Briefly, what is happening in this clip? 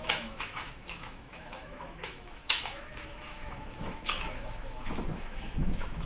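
Close-miked eating of fried tilapia with the fingers: wet chewing and lip smacks with sharp clicks as fingers pick apart the fried fish.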